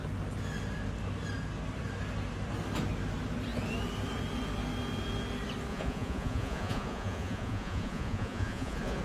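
Steady low hum of a running engine. A few sharp knocks sound over it, and a high thin tone is held for about two seconds midway.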